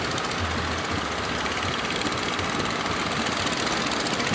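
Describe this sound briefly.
Steady noise of breaking surf and wind, with the engines of small wooden fishing boats running as they push out through the waves.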